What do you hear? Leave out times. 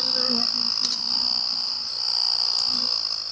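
Crickets chirring in a steady, continuous high trill.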